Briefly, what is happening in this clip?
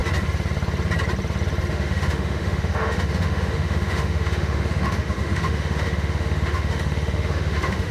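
Southern Railway M9 speeder (rail motorcar) running steadily down the track, its small engine running evenly under a light clatter of the wheels on the rails.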